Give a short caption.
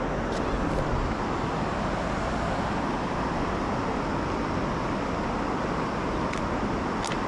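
Steady outdoor rushing noise.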